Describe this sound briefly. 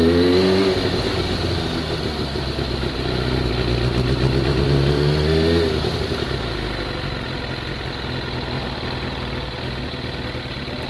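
Sport motorcycle engine heard from the rider's seat, accelerating and easing off in town traffic: the pitch climbs and drops several times.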